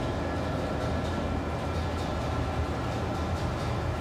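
Steady drone of yarn-mill machinery running: a low hum with a few faint, even whines above it, unchanging throughout.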